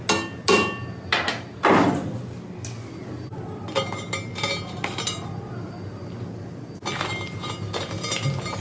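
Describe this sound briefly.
Hammer striking metal in irregular blows, each leaving a short metallic ring.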